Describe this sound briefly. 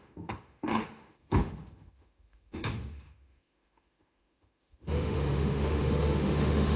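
Choppy vehicle noise that drops to a brief silence.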